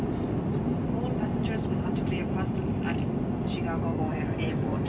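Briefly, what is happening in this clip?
Steady low rumble of an Airbus A330-300 cabin in cruise: engine and airflow noise, its tone shifting slightly a few times.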